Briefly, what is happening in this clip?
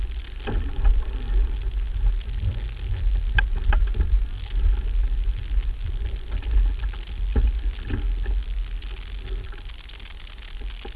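Small sailboat under way: wind rumbling steadily on an exposed microphone, with several sharp knocks.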